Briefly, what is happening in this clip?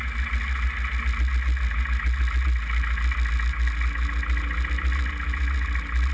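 Cessna 140's air-cooled flat-four engine and propeller running at taxi power, heard from a camera mounted outside the aircraft, with heavy low rumble from prop blast on the microphone.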